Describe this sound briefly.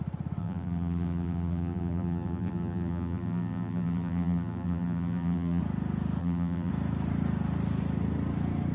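Small motorbike engine running on the move.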